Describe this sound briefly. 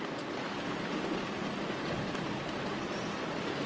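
Steady rain falling on trees and ground: an even hiss with the odd louder drop tick.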